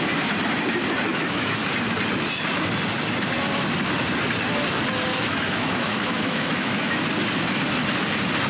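Double-stack intermodal well cars of a freight train rolling past close by: a steady, loud rumble of steel wheels on rail.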